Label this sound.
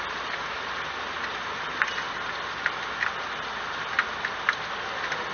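rain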